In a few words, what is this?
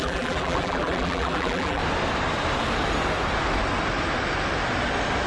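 road traffic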